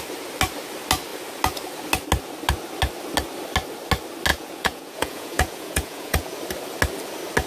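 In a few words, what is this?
wood knocking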